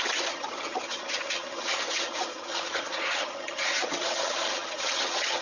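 Plastic sheeting crinkling and rustling in irregular crackles as a felt mat is spread and smoothed over it by hand.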